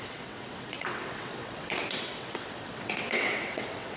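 Several light, sharp clicks and taps, coming in small clusters about a second apart.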